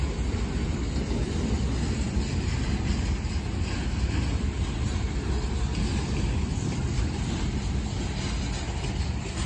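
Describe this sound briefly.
Freight cars of a long manifest train rolling past, a steady low rumble of steel wheels on rail.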